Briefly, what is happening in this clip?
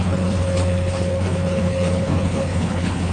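Heavy diesel engine running steadily at an even speed, with a steady whine above its low hum.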